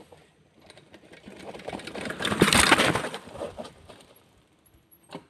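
Mountain bike tyres rolling over dry leaves and twigs on a dirt trail, crunching as the bike comes close and passes, loudest about two and a half seconds in and then fading. A single sharp click near the end.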